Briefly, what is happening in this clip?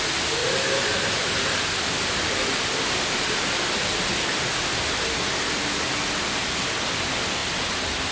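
Steady rushing of water around the ride's boat channel, an even hiss that holds level throughout, with faint scattered tones beneath it.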